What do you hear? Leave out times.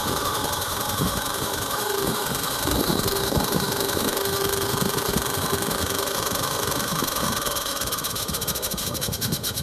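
Small EZYLIF benchtop bandsaw running with no workpiece.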